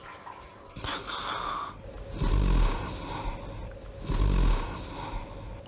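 A man snoring in his sleep: two loud snores about two seconds apart, each with a low rattle, after a softer breath.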